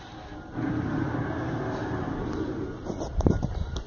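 A drawn-out rough noise for about two seconds, then several sharp knocks and bumps near the end from the camera and plastic toy figure being handled and moved.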